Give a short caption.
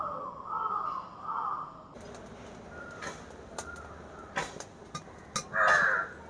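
Crows cawing.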